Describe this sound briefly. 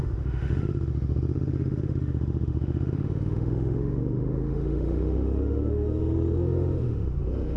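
Parallel-twin motorcycle engine and exhaust pulling away under hard acceleration.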